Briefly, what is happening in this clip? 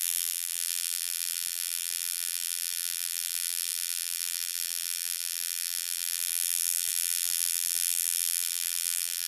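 Portable band saw running and cutting 1x1 aluminum angle: a steady high hiss of the blade.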